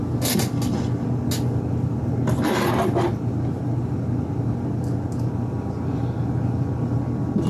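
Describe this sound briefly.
Small metal parts being handled: a PCIe card's steel mounting bracket and its tiny screws clicking and tapping.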